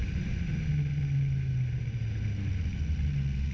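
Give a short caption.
Snowmobile engine running at speed along a groomed trail, with wind and track noise.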